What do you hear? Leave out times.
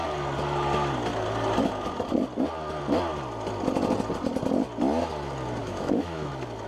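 Off-road dirt bike engine revving up and falling back over and over as the rider accelerates and shifts along a rough trail, with frequent rattles and knocks from the bike over bumps.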